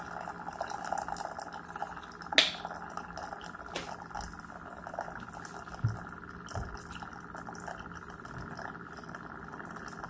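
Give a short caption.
Sboly single-serve coffee maker brewing a cup of tea, a thin stream of hot water trickling steadily into a ceramic mug. A few brief clicks are heard along the way.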